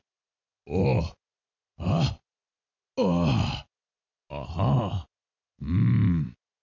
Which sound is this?
Strong Man Surprised
You gave a strong man a sweet little kitten. Finally, he was hungry.
male, deep, man, voice